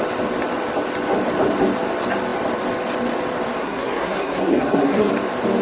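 A small scraper spreading thermal conductive gel across a water-cooling heat sink plate, in repeated short rubbing and scraping strokes.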